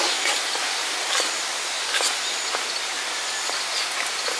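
Rain falling: a steady hiss with scattered ticks of individual drops.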